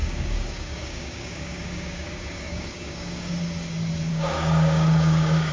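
Low, steady mechanical hum over faint room hiss. It swells louder about three and a half seconds in, then cuts off just after the end.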